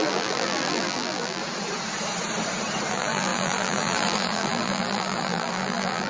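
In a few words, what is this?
surf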